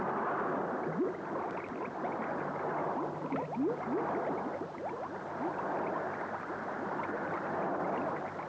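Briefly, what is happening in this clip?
Underwater bubbling and rushing water: a dense, continuous wash full of quick rising bubble sounds.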